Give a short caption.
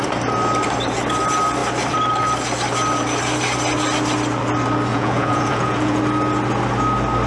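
Reversing alarm of a heavy machine on a construction site, beeping at a steady even pace over a running diesel engine.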